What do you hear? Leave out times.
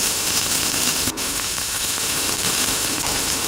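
Hot oil sizzling softly around pieces of egg-and-flour dough frying in a pan.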